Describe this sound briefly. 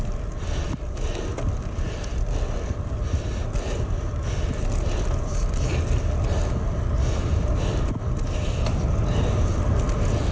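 Bicycle riding along a trail: wind rumble on the microphone over tyre noise.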